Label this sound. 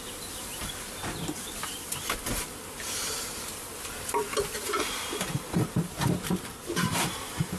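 honeybees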